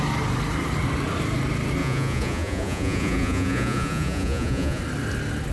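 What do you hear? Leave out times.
Outdoor city street ambience with a car driving by and faint voices of people nearby.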